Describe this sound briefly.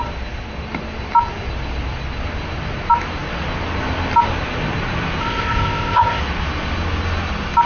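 Nokia 3806 keypad tones.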